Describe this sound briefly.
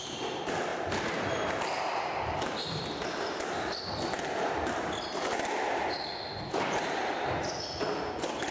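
Squash rally: the ball struck by rackets and smacking off the walls at an irregular pace, with shoes squeaking on the wooden court floor and echoing in the hall.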